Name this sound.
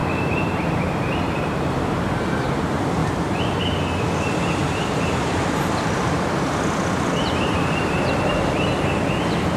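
outdoor ambience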